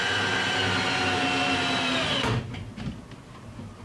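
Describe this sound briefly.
Power drill driving screws slowly into a wooden board.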